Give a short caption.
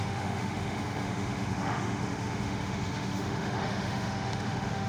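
Crane's engine running steadily with a low, even hum while a chiller unit hangs from its hook.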